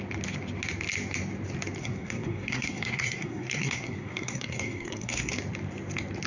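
Foil sachet crinkling in irregular short crackles as it is shaken and tapped to empty electrolyte powder into a plastic bottle.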